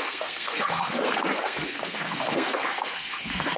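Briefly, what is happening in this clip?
Kayak paddle strokes in calm water.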